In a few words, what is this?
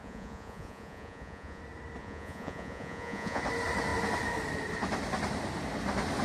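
train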